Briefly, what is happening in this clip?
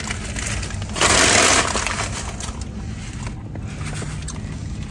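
Aluminium foil sandwich wrapper and plastic bag crinkling and rustling as they are handled.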